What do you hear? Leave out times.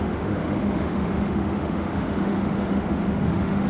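Wind rushing over the microphone and choppy river water washing against a stone shore, with a steady low hum underneath.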